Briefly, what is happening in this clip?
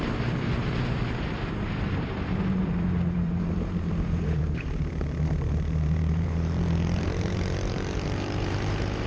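Onboard sound of a formula racing car's engine at full speed around a circuit.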